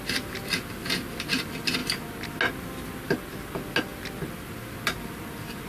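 Irregular sharp metallic clicks and ticks of a long hex key turning a screw in the cast metal terminal box of a bench grinder, with one louder click about two and a half seconds in.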